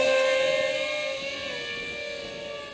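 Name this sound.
model jet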